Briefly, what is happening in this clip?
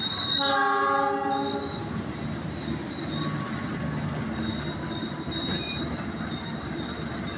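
Pangrango passenger train's coaches rolling past on the rails, their wheels squealing in high, drawn-out tones.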